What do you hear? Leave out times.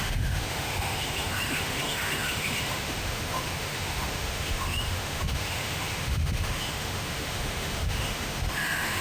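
Bird calls.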